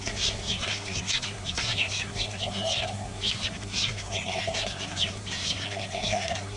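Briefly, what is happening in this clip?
Many small birds chirping and twittering in trees.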